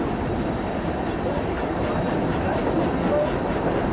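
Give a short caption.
Steady running noise of a steam-hauled 3ft narrow-gauge train under way, heard from a carriage window: the coaches' wheels rumbling along the track.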